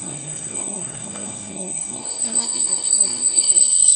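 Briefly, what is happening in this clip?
Passenger train coaches rolling past on the rails with a steady low rumble, slowing down.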